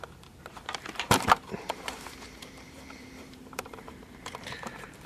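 Handling noises of a small transistor radio being turned over and opened: scattered light clicks and taps, with a louder pair of knocks about a second in.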